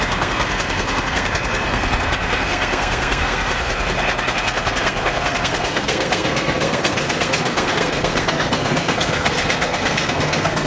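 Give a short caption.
Steam traction engines running as they drive past towing trailers: steady mechanical running and wheel noise.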